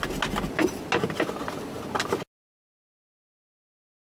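Wooden boards knocking and clicking against each other as the loose pieces of a box are dry-fitted by hand, about six short sharp knocks. The sound cuts off abruptly to silence a little past halfway.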